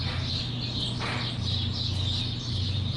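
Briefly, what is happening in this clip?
House sparrows chirping: scattered short chirps at irregular intervals over a steady low hum.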